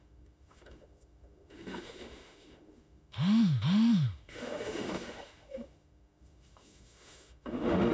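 Plastic toy figurines being handled and set down on a shelf, with rustling and scraping in several stretches. About three and a half seconds in come two short voice-like sounds, each rising and falling in pitch.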